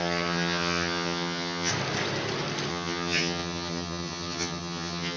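Steady frying sizzle from egg and tapioca cubes cooking in a multi-cup metal pan, with a few light clicks of a spoon against the metal cups.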